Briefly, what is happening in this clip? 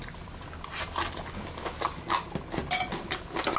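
Close-up chewing of crunchy, gelatinous jellyfish: irregular crunches and wet mouth clicks.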